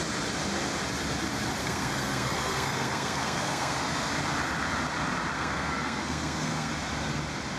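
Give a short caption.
Busy city street traffic: cars and motorcycles driving past with engines running, a steady wash of road noise.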